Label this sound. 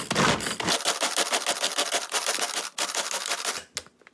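food chopper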